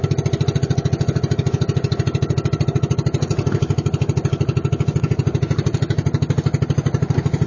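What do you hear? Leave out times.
Engine of a motorized outrigger boat running steadily under way, a loud, rapid, even beat.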